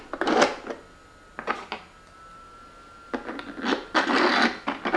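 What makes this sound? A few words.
lock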